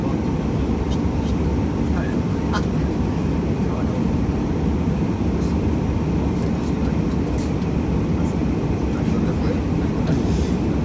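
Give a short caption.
Steady low drone of a jet airliner's cabin in flight, engine and airflow noise holding an even level throughout.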